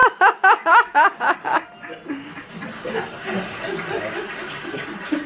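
A person laughing heartily in quick, evenly spaced 'ha-ha' pulses for about two seconds, then softer, mixed laughter and murmuring voices.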